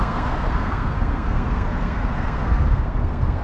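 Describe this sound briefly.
Street traffic on a city avenue.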